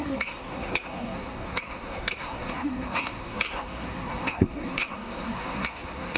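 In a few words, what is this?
wok stirring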